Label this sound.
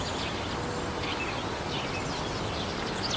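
bird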